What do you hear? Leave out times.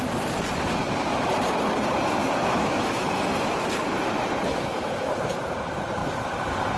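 Bangladesh Railway diesel-electric locomotive passing close through a station without stopping.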